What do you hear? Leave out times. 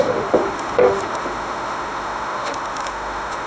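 A few sharp, short plastic clicks from push-fit lever wire connectors being flicked and snapped shut on the neutral conductors, with light wire handling, over a steady faint background hiss.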